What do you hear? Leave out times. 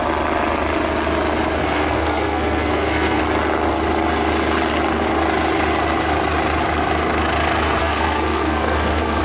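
Rescue helicopter flying low and slowly overhead on its approach to land.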